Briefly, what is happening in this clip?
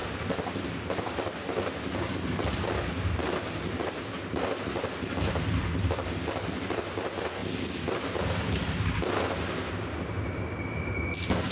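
Fireworks display.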